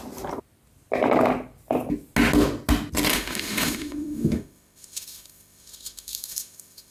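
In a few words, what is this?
knife chopping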